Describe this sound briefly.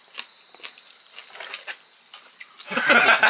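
Small crunching clicks of chewing into a raw cucumber chili pepper, over a faint steady chirping like crickets.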